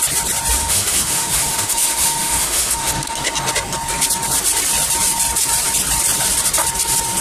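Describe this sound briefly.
Wide paintbrush swept back and forth through a thin coat of gesso on a large flat painting surface, making a run of short, scratchy brushing strokes. A faint steady tone sounds underneath.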